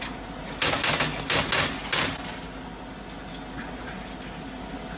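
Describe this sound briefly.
African grey parrot hanging upside down from the top of its aluminum cage, rattling the cage bars and the herb tray that sits on them.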